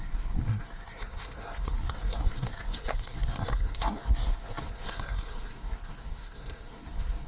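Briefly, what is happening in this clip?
Wind buffeting the microphone over a running stream.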